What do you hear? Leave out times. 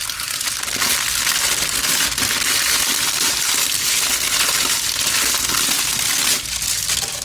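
Packaging on new sponges being torn open and crinkled.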